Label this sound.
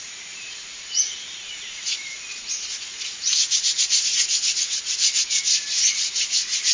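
plastic packaging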